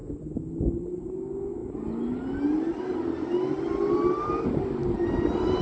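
Supercharged 4.6-litre V8 of a 2003 Mustang SVT Cobra, breathing through long-tube headers, an X-pipe and a Bassani cat-back exhaust, revving up under throttle, its pitch climbing for a few seconds, then holding high and easing off near the end.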